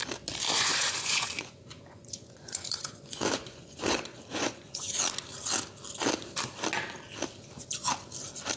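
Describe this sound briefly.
Ice chips being bitten and chewed: many sharp, irregular crunches that come in bursts with short pauses between them.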